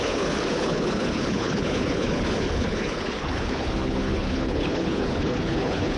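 Ocean surf washing steadily against the shore.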